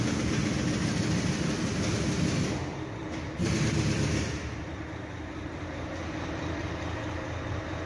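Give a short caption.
A motor-driven machine spins up with a rising whine and runs with a loud, steady rushing noise.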